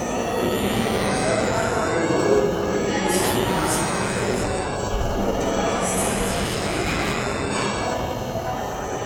Soundscapes > Urban
AMBPubl Passage GILLE DARMSTADT Rode BFormat 13.49 4-48-24
3D, ambience, ambisonics, spatial